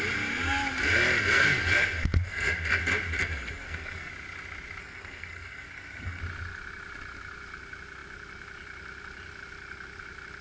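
Snowmobile engine revving up and down in rising and falling swells, with two sharp knocks about two seconds in, then running steadily at a lower level.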